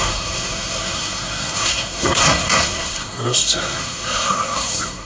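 Handling noise from a smartphone held and worked in the hand: one sharp knock about two seconds in, then a few softer clicks.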